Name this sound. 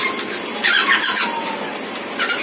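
parrot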